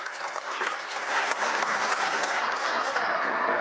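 Applause from a small seated audience: a steady patter of many hands clapping.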